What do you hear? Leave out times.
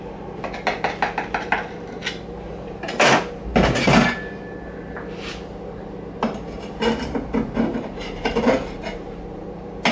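Metal cake server cutting through a baked oven pancake and scraping along the bottom of a stoneware baking dish: a string of short scrapes, taps and clinks.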